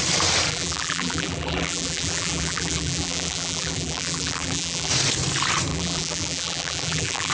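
Hands crumbling soaked clods of sandy dirt in a plastic tub of water: a run of short, irregular gritty crackles as the lumps break apart, with water sloshing and trickling.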